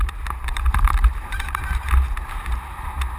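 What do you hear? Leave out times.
Mountain bike riding fast down a loose gravel and rock trail: tyres crunching over gravel, the bike rattling and knocking over bumps, and wind rumbling on the microphone.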